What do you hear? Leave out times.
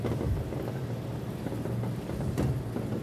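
Steady low hum with a faint hiss underneath, and a few soft taps and rustles of hands rolling an egg roll wrapper on a ceramic plate.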